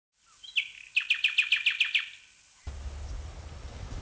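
A bird calling: one note, then a quick run of about ten short chirps, each falling in pitch, lasting about a second.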